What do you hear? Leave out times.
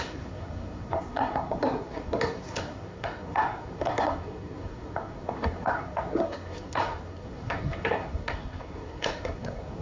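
Phillips screwdriver tightening the metal screws that hold a pedestal fan's column to its base.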